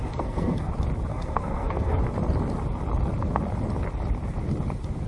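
Wind buffeting the microphone of a handlebar camera on a fast mountain-bike descent, with the tyres rolling over dirt and dry leaves and scattered clicks and rattles from the bike. It grows louder a moment in as speed picks up.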